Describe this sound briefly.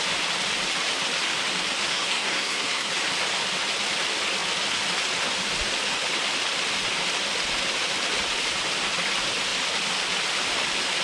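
Waterfall water falling and splashing in a steady, unbroken rush.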